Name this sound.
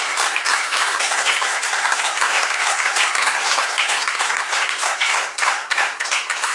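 applause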